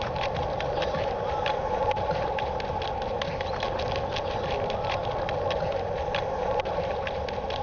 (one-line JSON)
{"title": "Montreal: Lachine Canal: Charlevoix bridge - Lachine Canal: Charlevoix bridge", "date": "2002-01-28", "description": "Constructed from ambience recorded on the Charlevoix bridge over the canal east of the Atwater market. Car tires against the textured metal surface of the bridge produce this distinctive thrum, which are looped to enhance the existing rhythms of traffic. It was a cold dry day, with ice underfoot on the empty cycle path up to the bridge.", "latitude": "45.48", "longitude": "-73.57", "altitude": "12", "timezone": "America/Montreal"}